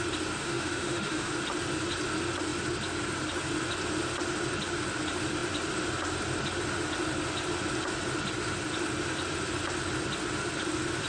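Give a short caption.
Voron V2.4 CoreXY 3D printer printing at high speed: a steady whir of its blower fans over the hum of the stepper motors moving the toolhead.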